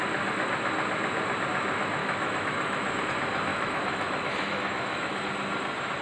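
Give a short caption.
Running workshop machinery.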